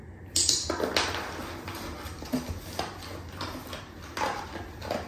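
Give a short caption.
Dog nosing and rooting through a cardboard food box: irregular rustling, scraping and light knocking of cardboard and paper.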